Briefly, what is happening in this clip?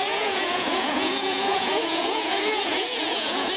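Several 1/8-scale nitro R/C engines in Associated SC8 short-course trucks and a Kyosho buggy, revving up and down over one another as the cars lap the track, each a high buzzing whine that keeps rising and falling.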